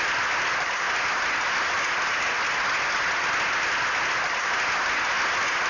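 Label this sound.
applause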